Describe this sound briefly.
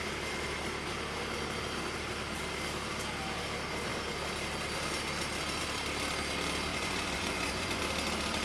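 Small-scale ride-on switcher locomotive's engine idling steadily while it is turned on a hand-pushed turntable.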